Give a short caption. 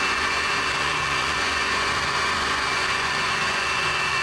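Cooling fans of a battery load tester whirring steadily at full speed with a high whine while it draws about 280 amps.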